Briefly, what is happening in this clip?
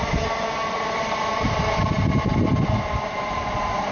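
Electric multiple-unit train passing at speed.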